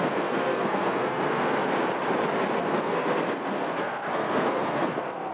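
Loud, steady wind noise buffeting the microphone.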